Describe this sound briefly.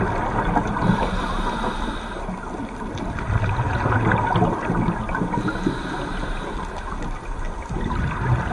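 Scuba diver breathing through a regulator, heard underwater through the camera.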